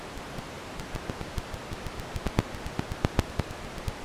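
Steady hiss with irregular crackling clicks and pops, a few each second, like old-record or film crackle.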